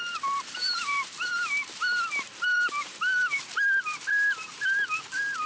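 A person imitating an ambulance siren with their voice, a high-low "wee-oo" repeated about twice a second, for a make-believe ambulance.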